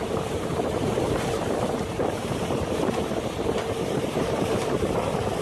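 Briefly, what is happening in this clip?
Parasail tow boat under way: its engine runs steadily with a constant hum, and wind buffets the microphone.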